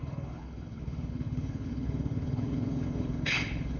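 Motor scooter engine running, getting louder from about a second in. A short, sharp hiss-like noise cuts across it about three and a half seconds in.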